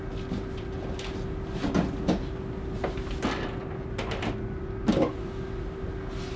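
A leather suitcase being handled and lifted onto a luggage rack: a string of irregular knocks and clicks, the loudest about five seconds in, over a steady low hum.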